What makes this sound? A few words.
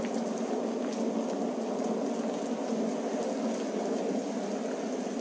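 rain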